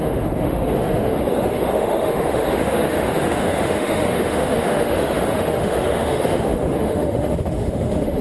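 Steady rush of wind buffeting the microphone of a camera on a hang glider in flight, a loud low roar of airflow from the glider's speed through the air.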